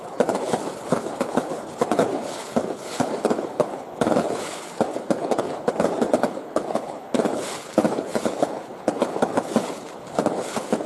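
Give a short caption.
Fireworks and firecrackers going off nonstop in a dense barrage of crackles and bangs.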